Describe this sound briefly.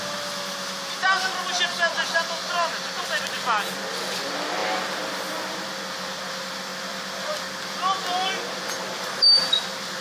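Off-road vehicle winch pulling under load.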